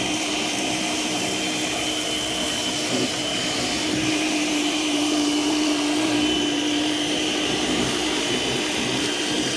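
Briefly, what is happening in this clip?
DeWalt DCPW550 cordless 20V power cleaner running on its high setting, its motor and pump humming steadily under a hiss of water spray striking a muddy plastic ATV fender.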